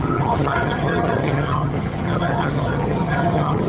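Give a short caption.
Market crowd: people's voices talking at a distance, over a steady low rumble.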